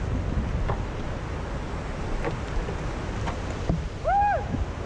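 Steady rushing noise of a whitewater river, with rumbling wind on the microphone and a few faint light knocks. Near the end come two short high tones with a whistle-like quality, each rising and then falling.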